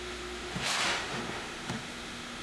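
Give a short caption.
A steady low hum.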